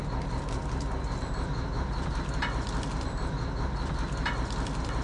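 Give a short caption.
Fishing boat's engine running steadily under the net haul.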